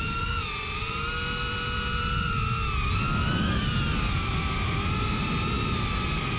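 FPV drone's brushless motors and propellers whining, the pitch shifting with throttle: mostly steady, with small dips and a brief rise about four seconds in, over a rush of air.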